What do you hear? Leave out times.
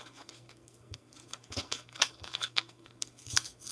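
Crinkling and tearing of a coin-cell battery blister pack as the cells are pushed out of it.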